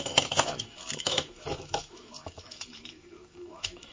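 Hard plastic Transformers Power Core Combiners figures clicking and rattling as they are picked up and handled: a quick flurry of clicks in the first second and a half, then scattered single clicks.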